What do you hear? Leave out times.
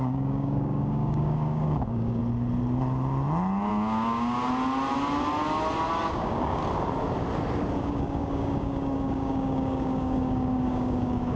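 Porsche Cayman S with an Armytrix full exhaust system accelerating hard.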